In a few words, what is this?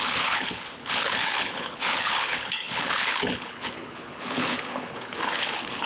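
cabbage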